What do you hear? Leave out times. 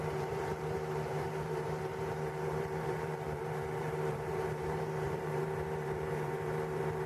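Ultralight aircraft engine and propeller droning steadily at constant power.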